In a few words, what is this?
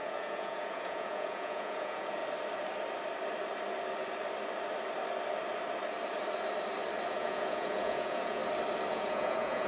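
spindle motor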